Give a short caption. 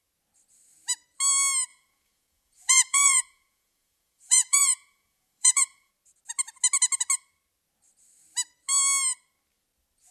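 A squeaky toy squeezed over and over.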